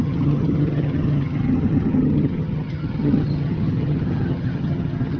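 Small motorcycle engine running steadily at low speed.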